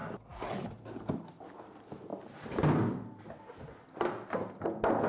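Cardboard box and packing being handled: flaps and foam packing blocks knocking and scraping, with a louder cardboard scrape about two and a half seconds in.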